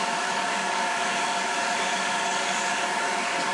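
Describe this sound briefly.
Pan-tilt drive motors of a CCTV camera head running as the head tilts, a steady hum carrying several steady whining tones.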